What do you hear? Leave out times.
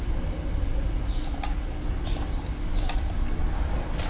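Computer keyboard keystrokes and mouse clicks, a scattered, irregular run of sharp clicks, over a steady low hum.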